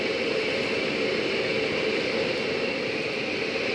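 Commercial gas wok burner running with a steady, loud rush while tilapia fries in oil in the wok.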